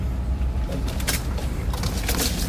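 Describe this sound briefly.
Red Ford pickup truck heard from inside the cab, creeping along a dirt and gravel driveway: a steady low engine and road rumble.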